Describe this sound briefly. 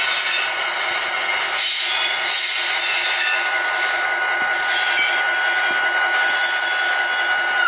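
Model diesel locomotive's DCC sound decoder playing a running diesel engine through the model's small onboard speaker as the locomotive creeps forward.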